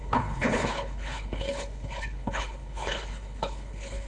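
A spatula scraping cooked onions out of a frying pan into a glass bowl, with a sharp knock about a third of a second in, followed by a brief scrape and several lighter taps and scrapes.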